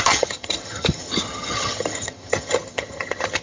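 Light clicks and taps of an Allen key and small screws being worked into a touch-screen swivel mount: a quick cluster of clicks at the start, then scattered ones.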